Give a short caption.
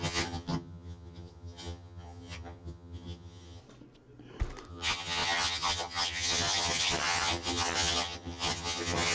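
Foil card-pack wrappers crinkling and tearing as jumbo packs of baseball cards are ripped open and the cards pulled out.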